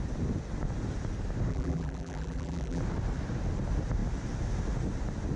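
Wind buffeting the microphone over surf breaking and washing on a gravel beach.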